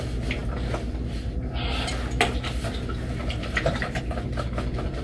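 Small steam iron pressed and worked over a cotton-blend uniform: a brief hiss of steam about one and a half seconds in, with light rustling of the fabric and small knocks of the iron.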